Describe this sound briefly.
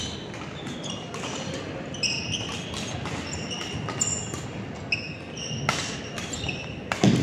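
Doubles badminton play on an indoor court: irregular sharp racket hits on the shuttlecock among frequent short, high squeaks of shoes on the court floor.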